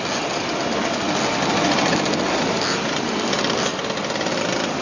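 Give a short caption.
Many small two-stroke moped and light motorcycle engines running together as a column of riders passes slowly, a steady rattling buzz with no single engine standing out.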